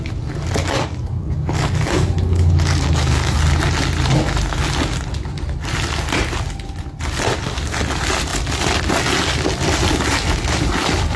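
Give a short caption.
Packaging crinkling and tearing as a parcel is unwrapped by hand, with sharp clicks and taps now and then.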